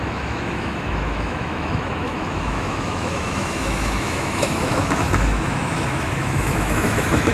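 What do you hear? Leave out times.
Steady road traffic noise: an even hiss with a low, uneven rumble underneath.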